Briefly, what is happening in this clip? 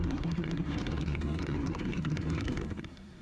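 Briggs & Stratton LO206 kart engine, a single-cylinder four-stroke, running steadily at low revs with its pitch unchanging.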